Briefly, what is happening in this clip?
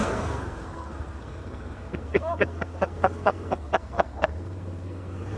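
ATV engine running steadily at low speed on a muddy trail.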